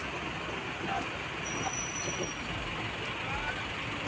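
Tour buses running and manoeuvring in a parking lot, a steady heavy noise with voices of people in the background. A thin high whistle-like tone sounds for about a second midway.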